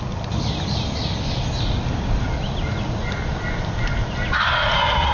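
Wild turkey gobbler gobbling once, loud and close, about four seconds in.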